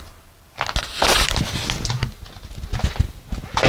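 Rustling and scraping handling noise with scattered sharp clicks as the camera is moved, starting about half a second in and loudest near the end.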